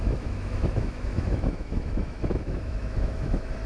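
Wind rushing over the microphone of a BMW R1200GS motorcycle under way, with the bike's boxer-twin engine running under a steady low rumble.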